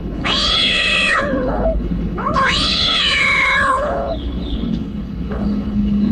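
Mother cat meowing twice in two long calls, the second longer, each dropping in pitch at the end: she is calling for her missing kittens.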